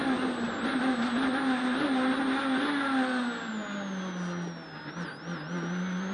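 Ford Fiesta S2000 rally car's 2.0-litre four-cylinder engine heard from inside the cockpit, holding a steady high note and then dropping to a lower, steady note about three and a half seconds in as the car slows for a tight chicane.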